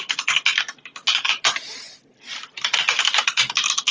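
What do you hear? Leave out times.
Computer keyboard typing in four quick bursts with short pauses between them.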